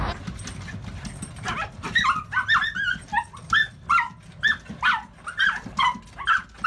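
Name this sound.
dog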